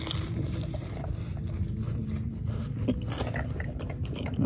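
Close-up chewing of a crunchy mouthful of raw cabbage leaf: irregular crisp crackles and wet mouth clicks.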